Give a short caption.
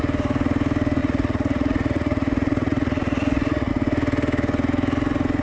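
Kawasaki KLR650's single-cylinder engine, fitted with a Lexx MX aftermarket exhaust, running steadily under way on a dirt surface.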